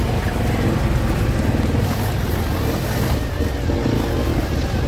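Side-by-side UTV engine running steadily as it drives along a snowy trail, a constant low drone.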